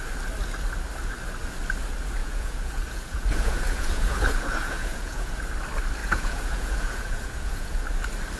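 Sea kayak being paddled: faint splashes of double-bladed paddle strokes and water lapping at the hull, a little louder from about three seconds in.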